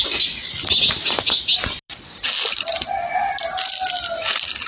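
A rooster crowing once, a steady call of about two seconds starting around halfway through. Before it, small birds chirping and a few sharp clicks.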